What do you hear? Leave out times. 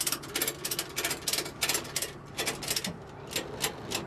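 Ratchet on a flatbed tow truck's wheel tie-down strap being cranked tight over a pickup tire.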